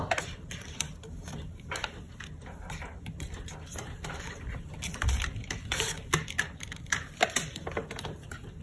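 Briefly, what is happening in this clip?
A young kitten playing: irregular light clicks, taps and scuffles of its paws and claws against the floor and the object it is batting at.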